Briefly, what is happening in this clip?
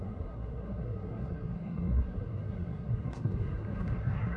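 Bombardier MultiLevel commuter rail car in motion, heard from between two cars: a steady rumble of wheels on rail with scattered clicks and knocks.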